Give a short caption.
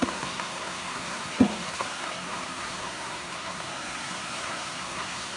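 Steady soft hiss of greens dry-frying without oil in an iron kadai.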